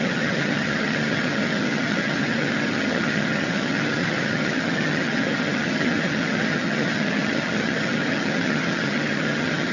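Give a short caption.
Steady, even background hum and hiss with no distinct events, like a running fan or air-conditioning unit.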